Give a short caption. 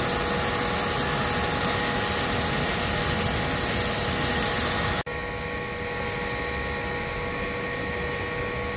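Heavy rain pouring onto a tiled rooftop and a shade net, a steady hiss with a few scattered drop ticks. Underneath runs a steady machine hum of several held tones.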